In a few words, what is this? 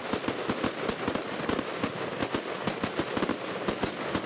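fireworks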